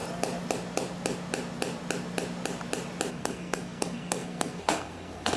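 A pen tapping steadily on a notebook page, about three and a half taps a second, stopping shortly before the end. A louder brief noise follows near the end.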